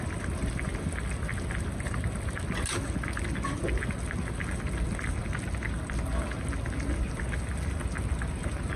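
Fish braise simmering gently in an open clay pot over a low gas flame, the sauce bubbling with many small irregular pops. One sharper click comes about two and a half seconds in.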